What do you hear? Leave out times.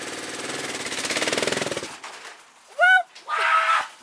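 Kawasaki dual-sport motorcycle's single-cylinder engine running at low revs as it is ridden up a ramp into a trailer, getting louder toward the top.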